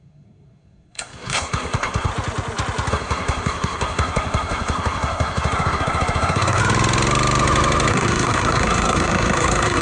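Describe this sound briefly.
Gas engine of a Black Diamond log splitter starting.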